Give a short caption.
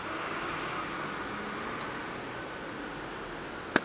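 Steady background hiss.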